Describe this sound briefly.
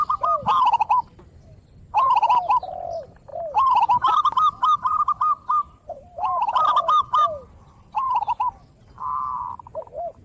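Several zebra doves (perkutut) cooing.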